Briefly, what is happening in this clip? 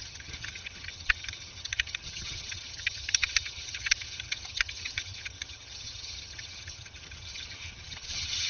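Mountain bike descending a dirt forest trail at speed: wind rumbling on the microphone, the tyres running over dirt, and a constant run of sharp clicks and rattles from the chain and frame over bumps and roots.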